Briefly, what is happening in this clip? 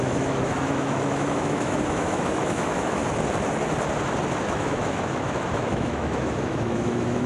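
Motorcycle under way, with heavy wind rushing over the microphone. The engine note climbs and drops back several times as the bike pulls through the gears.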